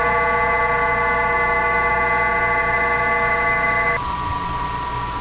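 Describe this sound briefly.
PSK31 digital-mode signals on the 20 m band, heard through a Yaesu FT-450 HF transceiver in upper sideband: many steady tones at different pitches sounding together.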